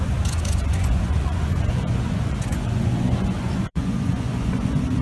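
Steady rumble of city street traffic. The sound cuts out for an instant about three and a half seconds in, then resumes.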